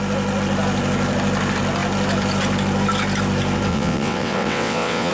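Portable fire pump's engine running steadily at idle.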